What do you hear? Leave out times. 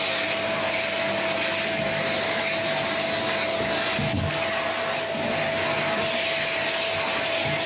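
Canister vacuum cleaner running steadily with a constant whine, its hose nozzle working over a fabric armchair's upholstery.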